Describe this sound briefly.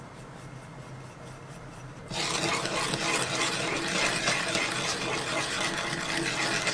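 Metal measuring spoon stirring a thick sesame-and-mayonnaise dressing in a wooden bowl, a steady, busy scraping and rattling.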